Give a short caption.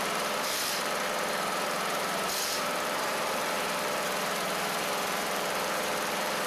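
Newly installed Briggs & Stratton lawn tractor engine running steadily at idle after its first start following an engine swap.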